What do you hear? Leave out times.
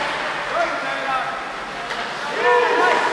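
Ice hockey play in an indoor rink: shouting voices and sharp slams of the puck and bodies against the boards, echoing in the hall.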